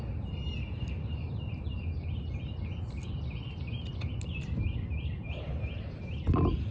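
A high chirp repeated about two or three times a second over a steady low outdoor hum, stopping about six and a half seconds in, where there is one sudden loud thump on the microphone.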